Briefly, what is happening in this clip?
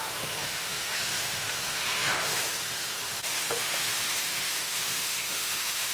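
Onions with wet ginger, garlic and cumin paste sizzling in hot oil in a large iron karahi: a loud, steady frying hiss.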